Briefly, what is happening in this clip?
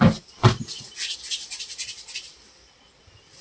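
Hands working bread dough on a floured cloth: quiet rubbing as dough balls are rounded between the palms, with a few soft dull pats of dough set down on the cloth.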